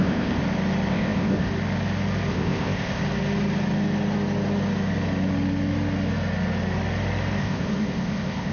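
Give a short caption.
Commercial mower's Kohler engine running steadily under load with the blades cutting grass, its pitch wavering slightly.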